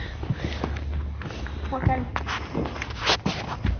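A horse's hooves striking soft arena footing, a muffled step about every half second.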